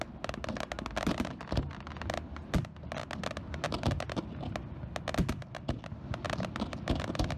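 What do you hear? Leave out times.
Aerial firework shells bursting in a dense, continuous barrage: many sharp bangs in quick succession over a steady low rumble of echoing blasts, with crackling between them.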